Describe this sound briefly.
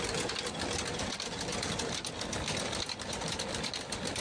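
Old single-cylinder desi diesel engine running steadily, driving belts, pulleys and gears with a rapid, continuous mechanical clatter.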